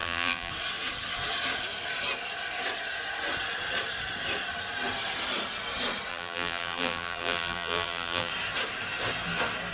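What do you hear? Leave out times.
LNER A4 Pacific steam locomotive 'Bittern' moving slowly past, with a steady hiss of steam.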